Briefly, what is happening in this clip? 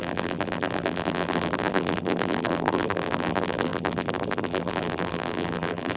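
A long freight train's boxcars and centerbeam flatcars rolling past: a steady rumble and clatter of steel wheels on rail, with a clicking of wheels over the rail joints.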